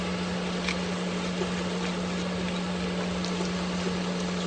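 A person chewing a soft, chewy cream roll cake, with a few faint mouth sounds, under a steady low hum.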